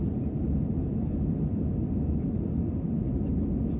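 Jet airliner cabin noise during the climb after takeoff: a steady low rumble of engines and rushing air, heard from inside the cabin at a window seat.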